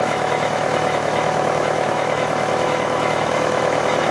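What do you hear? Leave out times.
Old tractor engine running steadily under way, heard from the driver's seat.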